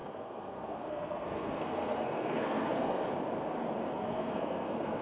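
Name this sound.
vehicle interior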